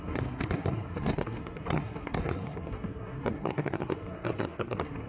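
Aerial fireworks going off in rapid succession: a string of sharp bangs and cracks, several a second, over a continuous low rumble.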